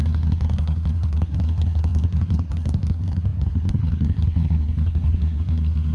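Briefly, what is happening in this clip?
2017 Harley-Davidson XL1200C Sportster 1200 Custom's air-cooled 1200 cc Evolution V-twin idling steadily.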